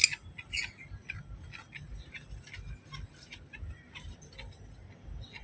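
Lovebirds giving short, high chirps: a louder burst right at the start and another just under half a second in, then quick, scattered chirps.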